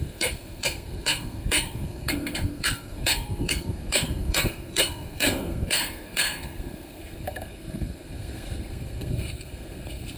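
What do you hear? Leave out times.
Electric drill with a masonry bit boring into a concrete wall top, running steadily and loudly.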